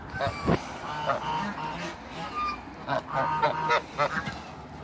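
Toulouse geese honking: a run of short, repeated honks at irregular intervals.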